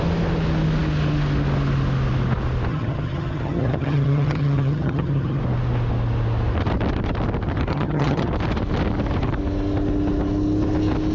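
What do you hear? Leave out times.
Porsche 911 (996) Cabriolet's flat-six engine heard from the driver's seat under track driving.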